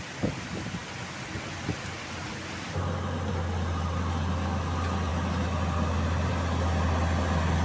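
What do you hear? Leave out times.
Heavy-truck traffic on a wet mountain road.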